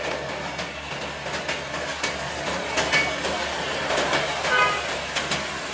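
Passenger train receding after passing, its wheels clattering and clicking over the rails, with road traffic such as motorcycles moving across the crossing. A short high beep sounds about four and a half seconds in.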